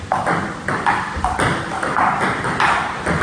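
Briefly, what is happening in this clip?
Table tennis ball clicking: a few taps as the server readies.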